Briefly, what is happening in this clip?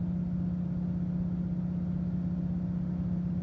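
Floatplane engine and propeller droning steadily in level flight, heard from inside the cabin, with a strong unchanging low hum.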